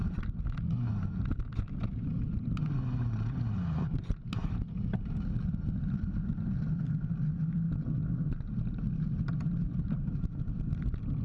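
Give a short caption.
Mountain bike riding a dirt trail, heard from a camera mounted on the bike: a steady heavy rumble of tyre and wind noise with frequent knocks and rattles from bumps in the trail.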